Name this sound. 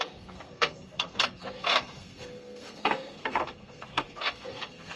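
hand tools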